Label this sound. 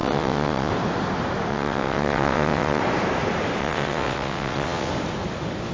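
ocean waves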